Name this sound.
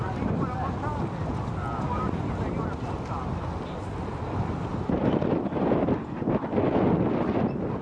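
wind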